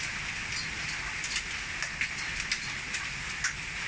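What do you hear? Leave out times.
Heavy rain falling steadily: an even hiss scattered with many sharp ticks of drops striking nearby surfaces.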